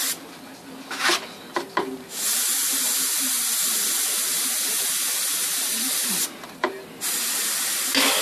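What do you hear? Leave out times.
Airbrush spraying paint: a steady hiss of air from the nozzle that cuts out and comes back several times as the trigger is let go and pressed again.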